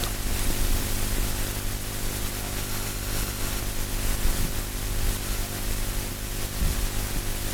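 Steady electrical hum and hiss from a faulty microphone, drowning out any other sound.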